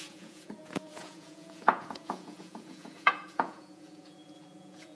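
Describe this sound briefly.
Long thin wooden rolling pin working homemade phyllo dough, rolled around the pin on a floured countertop.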